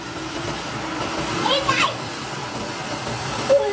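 Steady rushing hiss of water churning in a goldfish tub. A short voiced exclamation cuts in about two seconds in, and a voice starts near the end.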